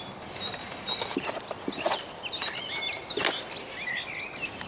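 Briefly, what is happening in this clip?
Birds chirping and trilling in the background. A few sharp plastic clicks from a STIHL forestry harness being handled and adjusted stand out above them.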